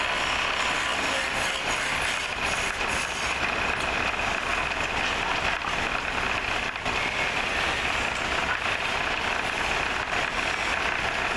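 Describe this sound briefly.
A powered wood lathe runs steadily while a hand turning tool cuts a spinning wooden handle blank, giving a continuous scraping hiss over the machine's running noise.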